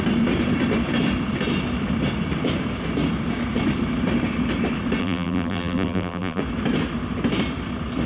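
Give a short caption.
A PKP Intercity passenger train runs through the level crossing.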